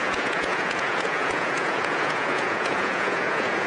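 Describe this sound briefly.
Audience applauding steadily after a speech.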